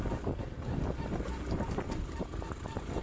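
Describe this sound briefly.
Wind buffeting the microphone over a vehicle's engine and tyres running on a rough dirt and gravel track, with frequent small knocks and rattles from the bumpy surface.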